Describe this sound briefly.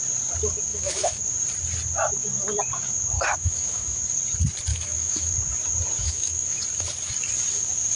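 Rustling of ferns and undergrowth as someone pushes through on foot, with scattered soft knocks and a steady high-pitched whine in the background.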